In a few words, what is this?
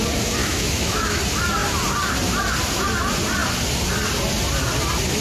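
crow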